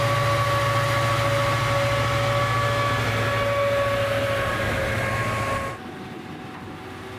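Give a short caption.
M2 Bradley fighting vehicle's diesel engine running under way with a steady high whine from its drivetrain, the pitch shifting a few times.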